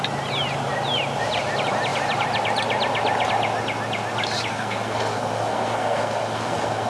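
A small bird singing over steady outdoor background noise: a few separate down-slurred whistles, then a rapid run of short, evenly spaced notes about one and a half to three and a half seconds in.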